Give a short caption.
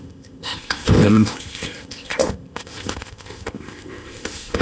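A Royal Enfield Bullet 500 single-cylinder engine being kicked over on its kickstart with the decompressor held open, so it turns over without firing. There are a few thumps of the kickstart and engine.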